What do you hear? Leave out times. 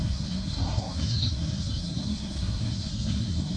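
Outdoor evening ambience by a pond.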